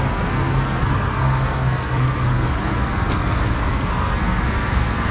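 Steady low mechanical hum at a truck-stop diesel fuel island, over an even background noise.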